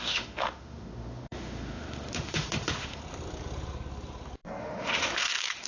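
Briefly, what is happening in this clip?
Car tyre rolling over and crushing small plastic objects.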